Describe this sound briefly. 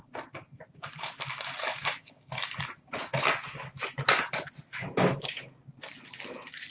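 Plastic wrapping crinkling and tearing in a run of short, irregular rustles as a box of trading cards is unwrapped and its pack torn open.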